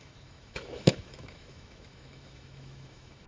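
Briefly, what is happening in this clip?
Bow shots at wild hogs.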